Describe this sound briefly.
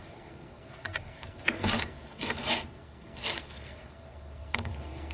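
Hand saddle stitching a leather strap in a wooden stitching clamp: irregular taps and clicks of the needles through the stitch holes, swishes of thread pulled tight through the leather, and the strap's brass buckle clinking.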